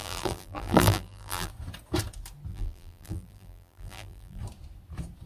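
A rigid WeatherTech sunshade being pressed into a minivan's side window: scattered light knocks and rustles of the shade against the glass and trim, the loudest about half a second in.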